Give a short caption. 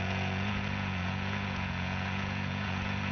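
A vehicle engine running under way. Its pitch holds steady for long stretches.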